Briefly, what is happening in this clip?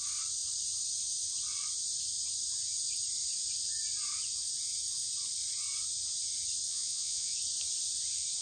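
Steady high-pitched chorus of cicadas.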